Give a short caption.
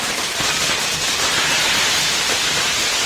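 Spinning firework wheels on a pyrotechnic set piece burning: a steady, even hiss of spraying sparks with a few faint pops.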